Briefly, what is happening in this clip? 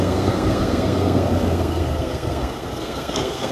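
Heavy diesel trucks running, a steady low engine drone.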